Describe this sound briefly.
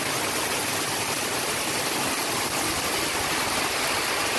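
Heavy rain pouring down in gusty wind, a steady loud rush of water splashing on cars and ground.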